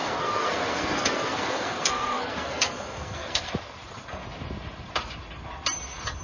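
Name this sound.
construction machinery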